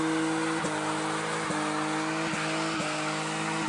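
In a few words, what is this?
car drifting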